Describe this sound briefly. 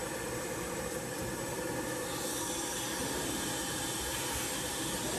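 Thermwood 5-axis CNC router running: a steady mechanical hiss with several steady whining tones.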